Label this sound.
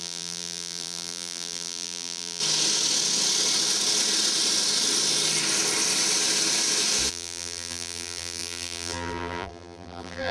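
lathe sanding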